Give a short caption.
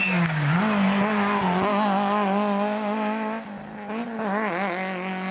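A hillclimb rally car's engine running at high revs.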